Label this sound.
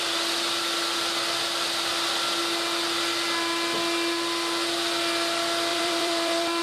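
sanding, router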